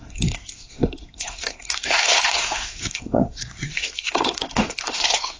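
Water splashing beside a kayak as a porgy is dropped back into the sea and thrashes at the surface, in two spells, with a few short knocks of handling on the kayak.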